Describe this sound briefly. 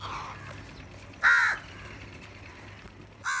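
House crows cawing.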